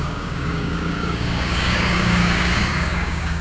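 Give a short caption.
Road traffic.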